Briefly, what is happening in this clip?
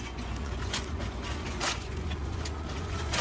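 A quiet stretch with a few light metal clicks.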